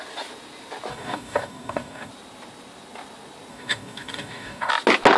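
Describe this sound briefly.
Enzo Trapper 95 knife being slid home into its stiff leather sheath and handled, with small scraping and rustling clicks.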